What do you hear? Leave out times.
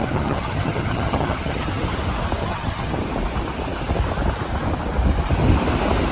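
Wind buffeting the microphone over the steady wash of ocean surf.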